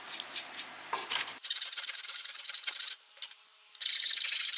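Hand file rasping along the edge of a wooden guitar neck, shaping it. The strokes are fainter at first, then come as two longer, brighter scraping passes with a short pause between them.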